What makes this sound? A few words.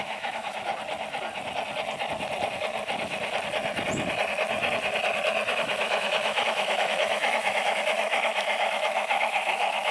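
model locomotive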